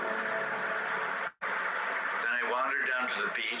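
Steady rushing of surf washing up on a beach, played from a film clip's soundtrack, with a split-second dropout about one and a half seconds in. A man's reading voice comes in over the surf after about two and a half seconds.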